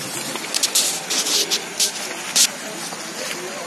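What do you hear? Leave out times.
Weeds and plant stems being pulled by hand among cassava plants.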